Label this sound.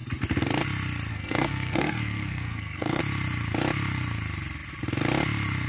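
dirt bike engine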